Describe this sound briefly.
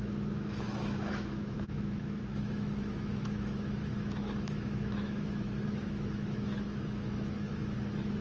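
A steady low hum at an even level.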